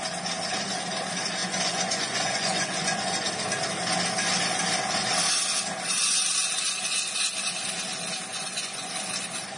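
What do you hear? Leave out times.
Wood lathe running with a hand-held turning tool cutting into a spinning wooden blank: a steady scraping hiss of the cut over the hum of the machine.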